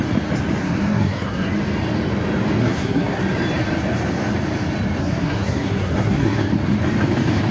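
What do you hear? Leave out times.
Loaded aluminium coal gondolas of a freight train rolling steadily past: steel wheels running on the rail with a continuous rattle, over a faint steady low hum.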